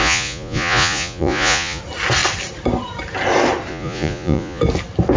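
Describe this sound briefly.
Hands kneading and squeezing a moist cottage-cheese mixture in a glass bowl.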